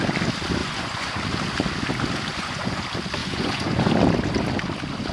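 Water rushing and splashing along the hulls of a Hobie Tandem Island sailing trimaran running downwind through choppy waves, mixed with wind buffeting the microphone. It is a steady hiss with small crackles of spray.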